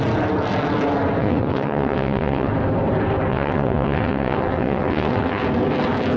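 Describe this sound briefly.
General Dynamics F-16 Fighting Falcon's single jet engine running loud as the fighter flies a display overhead. The sound is a steady noise with tones that glide in pitch as the jet moves through the sky.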